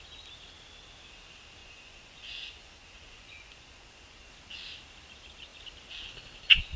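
Wild songbirds chirping faintly and steadily, with a few short, louder calls. About six and a half seconds in there is one sharp knock with a brief low thud.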